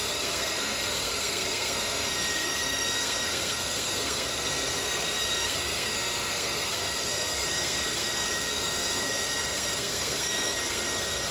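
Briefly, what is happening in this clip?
Electric heat gun's fan and element running steadily: an even blowing hiss with a faint high whine, used to warm vinyl decals so they lay down on the plastics.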